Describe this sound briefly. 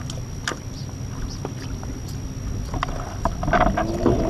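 Fishing boat sitting on open water, with water lapping at the hull and small clicks and knocks.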